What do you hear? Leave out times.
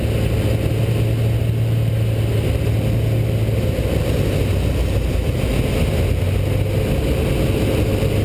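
Rotax 912 four-cylinder four-stroke engine with an AeroInjector and its propeller, a steady drone heard from inside the cockpit in cruise flight.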